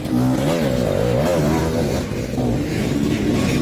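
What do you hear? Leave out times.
Enduro dirt bike engines revving hard under load on a steep dirt hill climb, the pitch rising and falling again and again as the throttle is worked.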